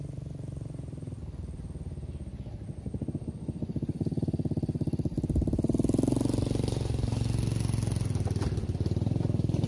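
Motorcycle engine running off to one side, its note steady and pulsing, growing louder about halfway through as it comes closer.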